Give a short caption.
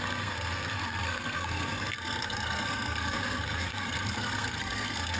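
A drag boat's supercharged alcohol-burning 540 cubic-inch engine running steadily at low speed as the boat idles along, heard from the cockpit.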